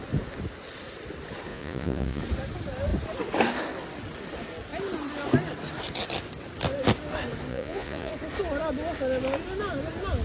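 Water splashing and lapping against a wooden jetty while a magnet-fishing rope and its catch are hauled up, with a few sharp knocks. A faint voice is heard in the second half.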